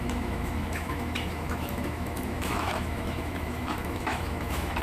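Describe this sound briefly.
Bare fingers gathering and pressing sticky cooked rice against a plastic tray: faint, irregular wet clicks and taps.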